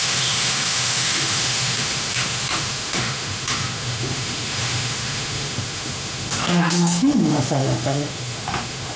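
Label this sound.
frying food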